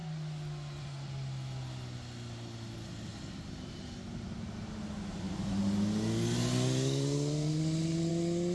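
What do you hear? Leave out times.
Motorcycle engines passing through bends: the pitch falls as a bike slows.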